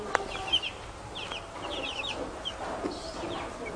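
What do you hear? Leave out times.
A brood of newly hatched chicks peeping: many short, high, falling cheeps, overlapping and continuous.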